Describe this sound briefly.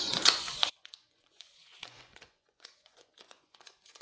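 Thin plastic anti-static bag crinkling as a solid-state drive is slid out of it and handled.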